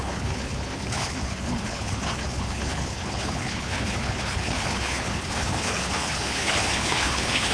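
Small waves lapping against a shoreline rock over a steady low hum, the water noise growing slightly louder toward the end.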